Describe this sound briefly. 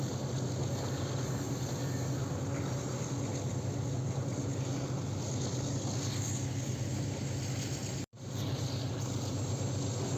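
Diesel-electric banker locomotive working under load, pushing a passenger train up a steep mountain gradient: a loud, steady low engine drone.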